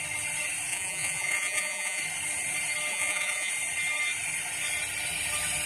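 Carving spindle of a CNC wood lathe running with a steady high whine as its long router bit cuts a relief pattern into a wooden cylinder, with a hiss of wood being cut.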